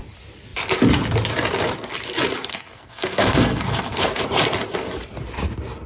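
Crinkling and rustling of a box of disposable face masks and its plastic wrapping as a mask is pulled out, in uneven bursts. There is a sharp click just after the start.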